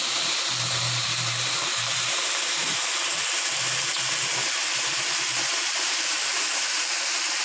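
Grasshoppers deep-frying in hot oil in a wok, a steady sizzle, with a single small pop about three and a half seconds in.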